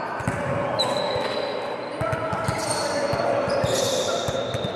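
Volleyballs being hit and bouncing on a hard court floor in a sports hall, making scattered irregular thuds, with players' voices murmuring in the background.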